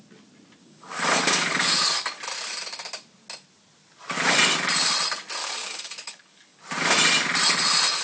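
A propeller-driven blower motor on a bench test stand, being hand-started. It catches and runs for about two seconds, then dies, three times over. These are the first start attempts, with the engine not yet keeping running.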